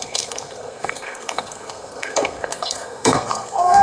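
A whisk stirring a mushroom cream sauce in a stainless steel pot: faint scattered clicks and scrapes of the whisk against the pot, with one louder knock near the end.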